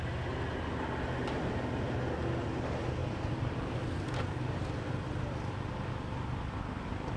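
Four-wheel-drive ute engine idling, a steady low drone.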